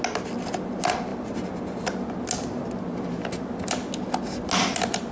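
Scattered sharp clicks and crackles of a clear plastic blister bubble being cut and pried from its cardboard backing card with a pointed hobby blade, to open an action figure's package while keeping the card intact. The loudest cluster of clicks comes about four and a half seconds in.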